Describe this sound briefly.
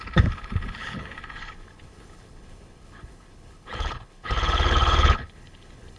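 Electric airsoft rifle (AEG) firing full-auto.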